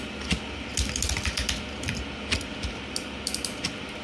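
Computer keyboard being typed on, keystrokes clicking in short irregular bursts with brief pauses between them.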